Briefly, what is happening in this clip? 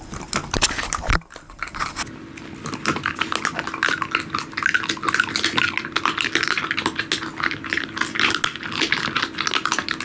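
A Pembroke Welsh corgi crunching and chewing salmon backbone, a dense run of irregular crackling crunches.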